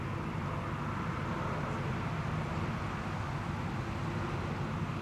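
A steady, even rushing noise with a low rumble underneath, with no bangs or separate events in it.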